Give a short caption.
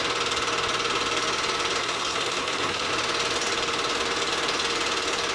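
8mm film projector running: a steady mechanical whir with the fast, even clatter of its film-advance mechanism, unchanging throughout.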